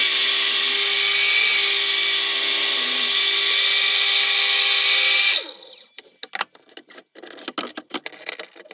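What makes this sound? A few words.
mitre saw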